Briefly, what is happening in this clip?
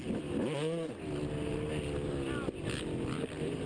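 Motocross bike engine revving hard and dropping off again and again as the rider accelerates, shifts and rolls off for corners and ruts. Heard from a helmet-mounted camera, with wind rushing on the microphone.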